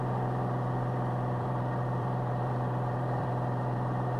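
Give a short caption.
Light aircraft cruising: a steady engine-and-propeller drone with a strong low hum.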